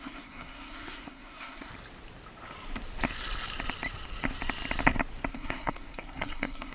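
Sea water splashing and slapping against a plastic kayak hull as it moves through chop. About three seconds in the splashing gets louder, with a rapid run of sharp clicks and slaps that continues for several seconds.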